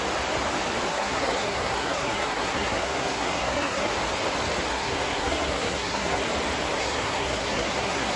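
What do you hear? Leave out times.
Shallow river rapids rushing steadily over rocks, a constant, even wash of flowing water.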